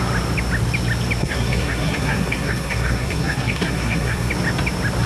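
Steady rhythmic chirping of a small calling animal, short chirps about four a second alternating between a higher and a lower pitch, over a low steady hum. A single sharp click about a second in.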